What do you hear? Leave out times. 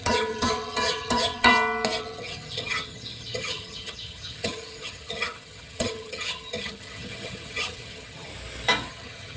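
Sliced shallots, garlic, chillies and tomato sizzling in oil in a metal wok while a metal spatula scrapes and taps against the pan, with many quick clicks and scrapes and the wok ringing at times. The seasoning is being sautéed until fragrant.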